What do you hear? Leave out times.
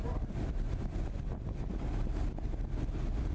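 Wind buffeting the microphone, steady and loud, over the low rumble of a working tugboat's engines and water washing along the hulls.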